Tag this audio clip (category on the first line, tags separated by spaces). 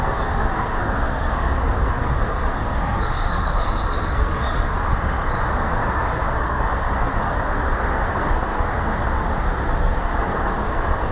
Soundscapes > Nature
natural-soundscape soundscape nature phenological-recording alice-holt-forest field-recording meadow raspberry-pi